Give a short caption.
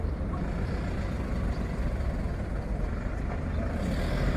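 Outdoor street ambience: a steady low rumble.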